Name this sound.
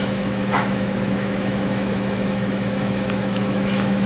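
machine hum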